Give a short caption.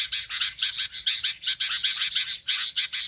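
A dense, steady chorus of rapid clicking calls from small animals.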